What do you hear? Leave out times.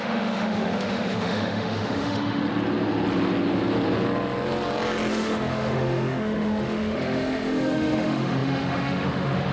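Engines of several hobby-class stock race trucks running at racing speed in a pack, their pitches rising and falling as they lap the track.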